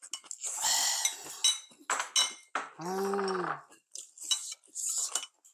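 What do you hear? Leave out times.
Close-up eating sounds: crunchy chewing of lettuce wraps, with chopsticks and spoons clicking against bowls.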